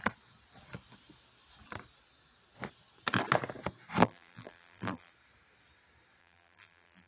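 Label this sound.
cracks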